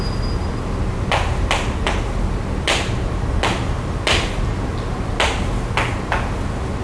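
Chalk tapping on a chalkboard as numbers are written: about a dozen short, sharp taps at irregular intervals over a steady low room hum.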